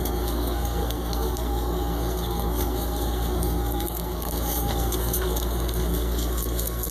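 Baby rabbits nibbling and chewing salad greens: faint crisp clicks and crunches over a steady low hum, getting busier and louder near the end.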